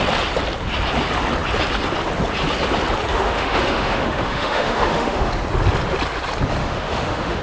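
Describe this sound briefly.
Steady wind rushing on the microphone over a wash of sea water.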